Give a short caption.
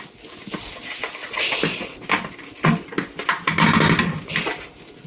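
Handling noise from fitting a gas water heater's new burner assembly and thermocouple: scattered clicks, taps and light metal knocks as the parts are worked into the burner compartment.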